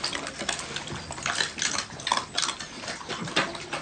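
Dogs eating wet food from metal bowls: irregular chewing and lapping with small clinks of muzzles and teeth against the bowls.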